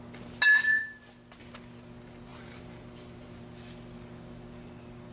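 A youth baseball bat hitting a pitched ball once, about half a second in: a sharp ping with a brief ringing tone.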